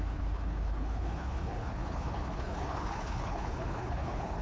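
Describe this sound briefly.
Road noise inside a vehicle's cabin at highway speed.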